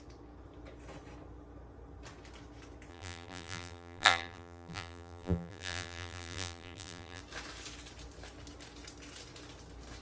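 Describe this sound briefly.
Kitchen handling sounds of packing cut fruit into a small plastic bag: scattered clicks, knocks and plastic rustles.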